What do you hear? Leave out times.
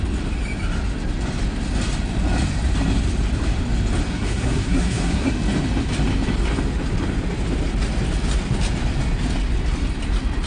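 Freight locomotive horn sounding for a grade crossing.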